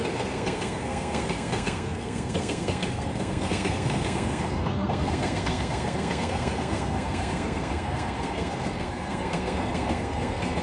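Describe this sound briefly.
Freight train wagons rolling past at speed close by: a steady, unbroken noise of steel wheels running on the rails.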